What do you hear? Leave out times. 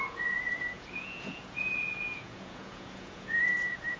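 A person whistling a tune: a string of short, clear notes stepping up and down in pitch.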